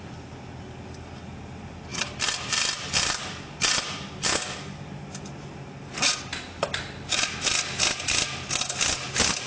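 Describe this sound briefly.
Handheld pneumatic tool running bolts into an aluminium skid plate, in several short runs of rapid clicking separated by pauses, over a steady low hum.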